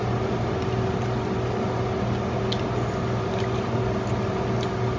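Steady low mechanical hum of a running room appliance, with two faint clicks, about three seconds and five seconds in.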